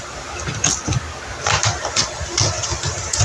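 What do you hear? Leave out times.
A cat scrabbling at a lid on a concrete floor: scattered light clicks and scrapes.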